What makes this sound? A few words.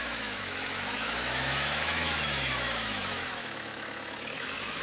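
van engine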